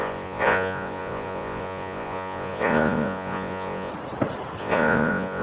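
A tall metal frame struck hard three times, about two seconds apart, each blow ringing briefly with a clear metallic tone, with two lighter knocks in between.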